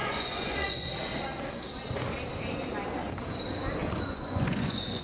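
Sounds of a basketball game in play: a basketball bouncing on the court over the chatter of spectators and players.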